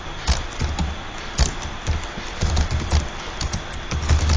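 Computer keyboard being typed on, the keystrokes clicking in quick, irregular runs.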